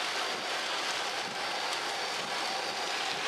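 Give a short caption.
Heavy rain pelting a car in a severe thunderstorm, heard from inside the cabin: a loud, steady hiss.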